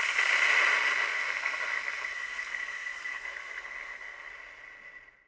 Sound effects > Other mechanisms, engines, machines
AIRHiss-Blue Snowball Microphone, CU Steam Release, Acme Windmaster Nicholas Judy TDC
Steam release. Simulated using an Acme Windmaster.